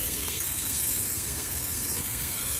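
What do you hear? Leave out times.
Bacon sizzling in a small cast-iron skillet over a propane camp stove: a steady frying hiss with a low rumble underneath.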